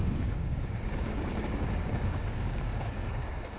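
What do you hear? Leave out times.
Wind buffeting the microphone.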